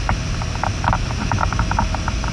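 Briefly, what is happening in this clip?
Dive boat running through rough water.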